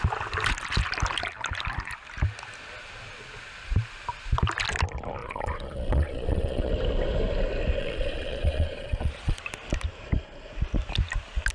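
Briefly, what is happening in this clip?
Swimming-pool water sloshing and gurgling around an action camera as it moves above and below the surface, with many sharp clicks and knocks.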